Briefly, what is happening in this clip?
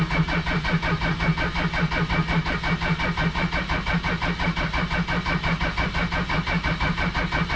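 Starter cranking a 1997 Dodge Ram's 5.9 Cummins inline-six diesel, which does not catch.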